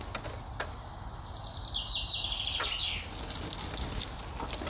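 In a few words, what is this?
songbird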